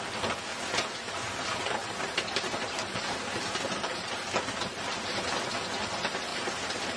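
Heavy hail falling: a dense, steady clatter of countless hailstone impacts over the rush of a downpour.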